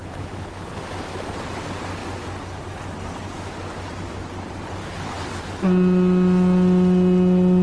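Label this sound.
ship horn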